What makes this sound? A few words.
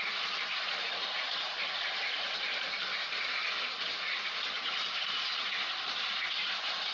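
rain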